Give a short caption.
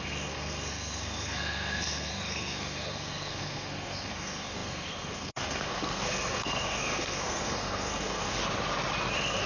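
Many small birds chirping and calling together, a thick layer of short overlapping calls.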